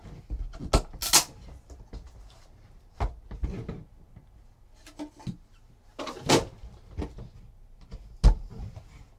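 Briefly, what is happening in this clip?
Cardboard trading-card box and its inner case being handled and opened by hand: about a dozen irregular knocks, taps and scuffs of cardboard against cardboard and the desk.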